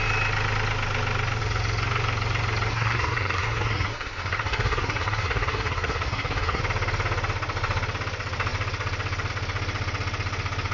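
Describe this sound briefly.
Compact tractor's diesel engine running steadily while it carries a stack of boards on its loader forks.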